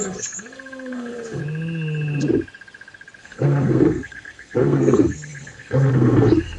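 Lion roaring: low moaning calls that rise and fall, then three heavy grunts about a second apart.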